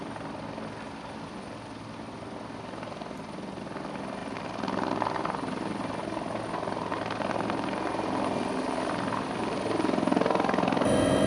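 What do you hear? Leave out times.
Helicopter running on the apron with its rotor turning, growing louder as it lifts into a low hover.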